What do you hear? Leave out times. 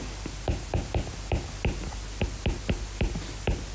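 Stylus tip tapping and sliding on a tablet's glass screen while handwriting letters and bond lines.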